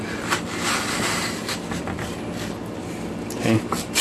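Metal melon slicer blades cutting and scraping through watermelon flesh, heard as faint wet rubbing with a few soft clicks, and a brief louder sound near the end.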